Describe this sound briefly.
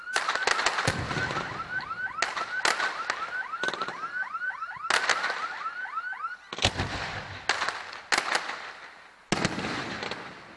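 Aerial fireworks shells bursting one after another, with crackling between the loud bangs.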